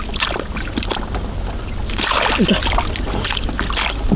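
Shallow water splashing and sloshing in irregular bursts, the biggest splash about two seconds in, over a steady low rumble.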